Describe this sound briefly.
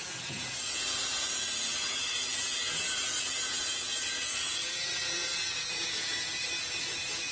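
Steady mechanical workshop noise, a continuous hiss with faint steady tones and no clear strokes.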